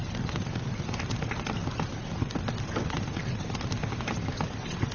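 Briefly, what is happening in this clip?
Fireplace fire crackling with many small irregular snaps over the steady hiss of rain.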